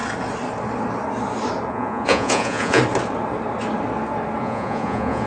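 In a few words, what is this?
spoon and pot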